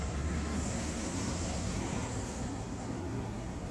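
Motorcycle engine running steadily at low speed, an even low hum, with road and wind noise.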